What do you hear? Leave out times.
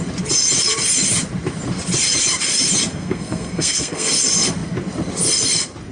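Electric multiple-unit passenger train passing close under overhead wires, its wheels clattering in a quick, uneven rhythm over the junction's pointwork.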